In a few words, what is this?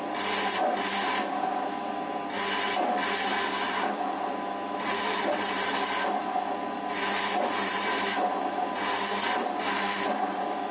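lathe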